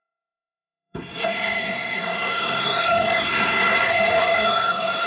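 Small electric motor of a miniature dump truck whining at one steady pitch as the tipper bed lifts. It starts suddenly about a second in, with a short rise in pitch as it spins up.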